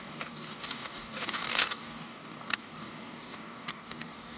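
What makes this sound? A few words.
paper wrapper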